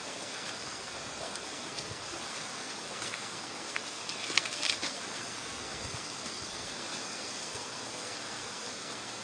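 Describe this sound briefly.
Steady rushing background noise, like running water or wind, with a few brief faint clicks.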